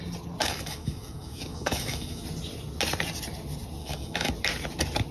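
Tarot cards being handled: a few scattered sharp card clicks and snaps, coming closer together near the end as shuffling begins.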